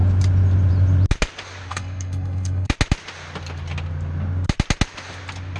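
Fully automatic gun firing three short bursts, the first of two shots and the next two of about four shots each, roughly a second and a half apart. A steady low hum runs underneath, loudest before the first burst.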